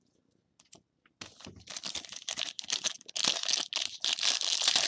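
Foil wrapper of a 2012-13 Panini Crusade basketball card pack being torn open and crinkled by hand: a dense crackling that starts about one and a half seconds in and grows louder.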